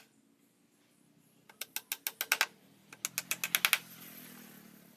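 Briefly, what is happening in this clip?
Claw hammer rapidly tapping at the joint of a wooden cabinet frame.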